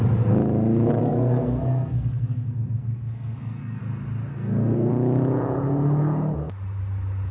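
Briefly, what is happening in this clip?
Several cars driving hard through a curve one after another, their engines revving up and fading as each one passes. The pitch climbs steeply in a few strong pulls.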